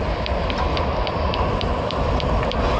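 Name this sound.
traffic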